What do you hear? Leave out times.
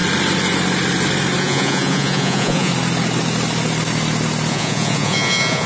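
Tractor diesel engine running steadily under load, pulling a rotavator through flooded mud.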